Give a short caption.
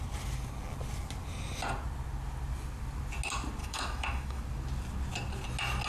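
Metal hydraulic hose fitting being threaded back by hand onto a two-post car lift column.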